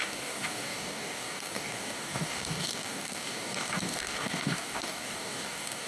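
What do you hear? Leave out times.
A cat eating dry kibble from a metal bowl: scattered crisp clicks and crunches.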